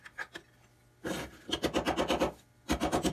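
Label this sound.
scraping plaster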